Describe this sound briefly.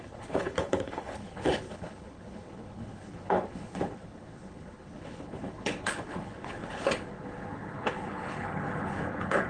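Cardboard packaging and small plastic-bagged accessories being handled by hand: irregular clicks, taps and rustles as a box is opened and its contents lifted out.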